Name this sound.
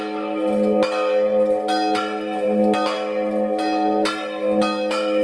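church bell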